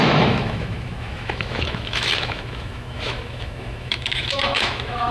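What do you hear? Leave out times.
Paintball markers firing in a large indoor hall.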